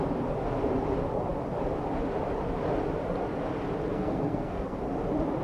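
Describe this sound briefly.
Steady, loud rumble of a wind-driven wildfire burning through pine trees and brush, swelling slightly a couple of times.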